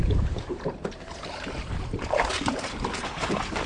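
Wind rumbling on the microphone for about the first second, then a jumble of irregular splashes and knocks as a northern pike is netted at the side of a fishing boat.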